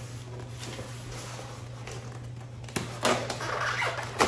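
A butter knife slitting the tape on a styrofoam box and scraping against the foam: a click about three seconds in, then scratchy rubbing and a few sharp knocks. Before that there is only a steady low hum.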